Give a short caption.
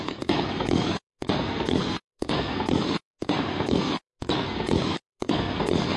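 Iskra 'Czesc' 100-shot, 30 mm fireworks cake firing.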